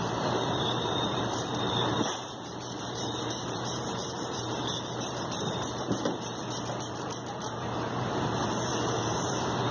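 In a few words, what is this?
machinery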